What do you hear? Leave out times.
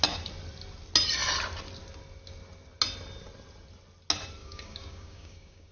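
Gujiyas frying in hot ghee in an iron kadhai with a gentle sizzle.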